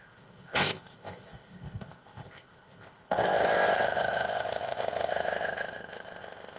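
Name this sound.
aquarium air pump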